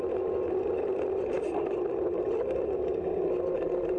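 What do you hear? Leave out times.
Offroad competition car's engine running hard at speed, heard from inside the stripped cabin.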